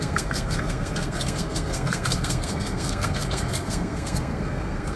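Small glass shaker of grated parmesan being shaken repeatedly: a steady run of quick, light ticks and rattles.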